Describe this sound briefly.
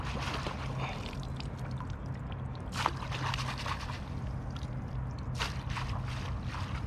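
Landing net being swished and dunked in shallow lake water: irregular sloshing and small splashes, over a steady low hum.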